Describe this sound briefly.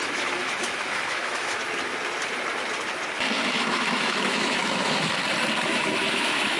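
OO gauge model train, a Bachmann USA S100 0-6-0T tank locomotive hauling coaches, running along the layout's track with a steady sound of wheels on the rails.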